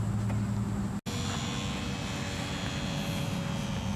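Electric motor and propeller of a HobbyZone Super Cub S RC airplane buzzing steadily in flight, heard under a steady outdoor hiss. The sound cuts out for an instant just over a second in.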